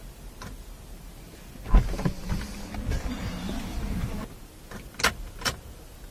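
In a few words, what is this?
ignition key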